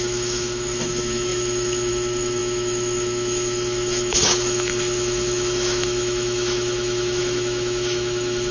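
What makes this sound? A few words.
hum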